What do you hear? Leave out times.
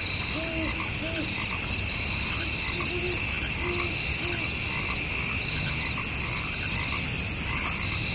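Crickets and other insects trilling steadily in a high, layered chorus.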